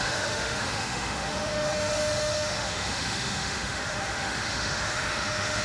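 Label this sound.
aircraft engine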